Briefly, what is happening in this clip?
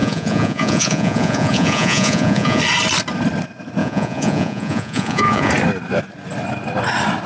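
Propane burner running steadily under a crawfish boil pot.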